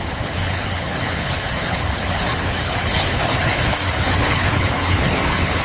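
Speno RR32 M5 rail-grinding train passing, a steady rumble of its diesel engine and wheels on the rails that grows gradually louder.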